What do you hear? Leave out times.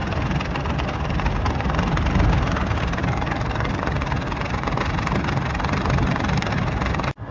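Steady engine and road rumble inside the cabin of a moving passenger van.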